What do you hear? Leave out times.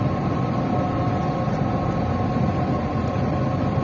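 Steady drone of large ship engines and machinery heard across harbour water: a low rumble with several steady humming tones over it.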